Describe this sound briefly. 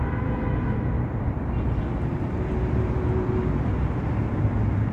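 Steady outdoor traffic hum.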